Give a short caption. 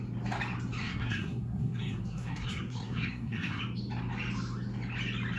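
Several budgerigars chirping together in a dense, continuous run of short overlapping notes.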